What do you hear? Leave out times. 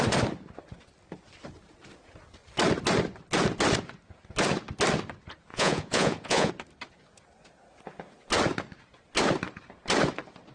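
Gunshots from a competition long gun fired in rapid strings of several shots each, with short pauses between strings as the shooter moves between positions.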